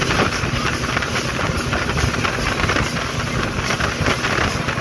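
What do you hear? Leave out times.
Motorboat running at speed across choppy water: a steady rush of wind and spray with the engine's low drone beneath, wind buffeting the microphone.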